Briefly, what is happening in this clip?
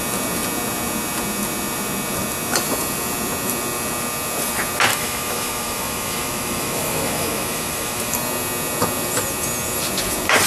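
Multimeter test leads and alligator clips clicking and clattering as they are handled and clipped onto a starter relay's terminals: a few scattered clicks.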